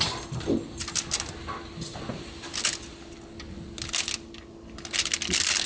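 Metal fork clicking and scraping on a foil-lined baking sheet as the backbone is picked out of a baked trout: a scattering of light, irregular clicks with a faint steady hum underneath.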